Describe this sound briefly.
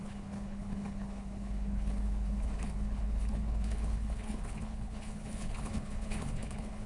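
Double-decker bus on the move, heard from inside on the upper deck.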